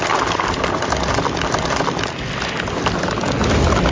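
Hard plastic wheels of a sit-on toy excavator rolling over a gravel road: a continuous crunch with a dense crackle of small clicks.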